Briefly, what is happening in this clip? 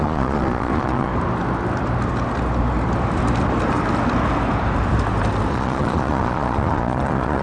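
Road traffic.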